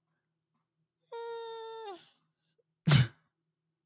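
A man's high, held hum, steady for about a second before it sags in pitch and fades, followed about three seconds in by a short, loud puff of breath like a scoff.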